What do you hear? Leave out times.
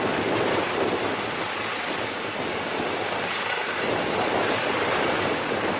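Eurocopter EC135T2 helicopter's twin turbine engines and rotor running in a low hover and through touchdown.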